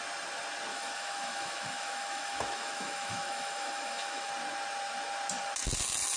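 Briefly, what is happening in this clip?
Flux-core wire welder arcing in three bursts, tack-welding steel angle iron and rebar.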